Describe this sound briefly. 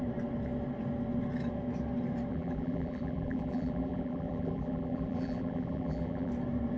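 Steady hum of an electric fan running, with faint small clicks of a cat licking and eating wet food.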